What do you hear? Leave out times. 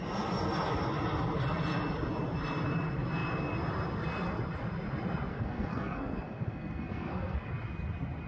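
Twin rear-engined regional jet climbing out overhead.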